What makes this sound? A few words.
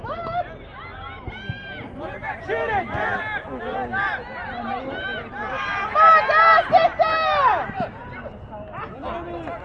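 shouting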